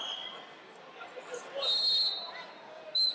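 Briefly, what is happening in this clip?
Sharp referee whistle blasts in a large hall full of wrestling mats.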